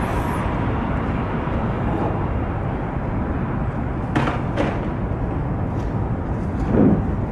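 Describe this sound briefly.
Steady hum of city road traffic, with a few brief clicks and knocks.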